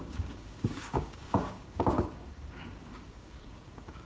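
Silicone spatula stirring almond flour and melted cheese in a glass mixing bowl: faint scrapes and light knocks against the glass, about six in the first two and a half seconds, then almost nothing.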